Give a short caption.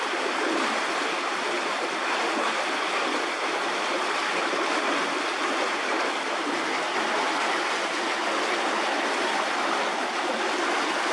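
A steady, even rushing noise that does not change, with no separate knocks or calls in it.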